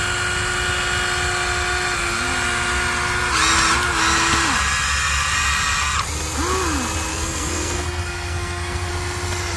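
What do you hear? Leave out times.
Electric motors of a Huina remote-control toy excavator whining as the boom and bucket dig and lift.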